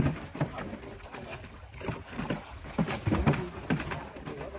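A large carp thrashing and splashing in a plastic barrel of water, with irregular slaps and sloshes.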